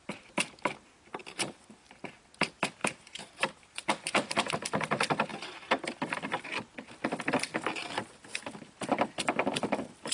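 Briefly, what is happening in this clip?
Staples being pried out of reclaimed OSB sheathing with a hand tool: a run of small metal clicks and scraping, crunching wood. The staples sometimes tear the OSB rather than pulling out cleanly.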